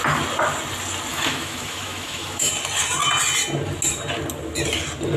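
Wet curry sizzling in a metal kadai just after a little water has gone in. About two and a half seconds in, a metal spatula starts stirring, scraping and clinking against the pan in quick strokes.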